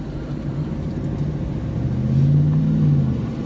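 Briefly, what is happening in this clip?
Lexus LC 500's 5.0-litre V8 idling in park, heard from inside the cabin.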